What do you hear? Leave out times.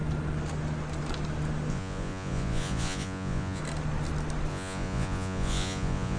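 Plastic parts of a fuel pump module clicking and rustling as gloved hands take it apart, about half a dozen sharp clicks spread through, over a steady machine hum.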